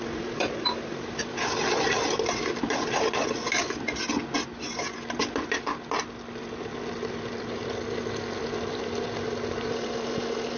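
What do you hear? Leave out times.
Steel slotted spoon scraping and clinking against a non-stick pressure cooker while stirring thick chole gravy, with a low sizzle underneath.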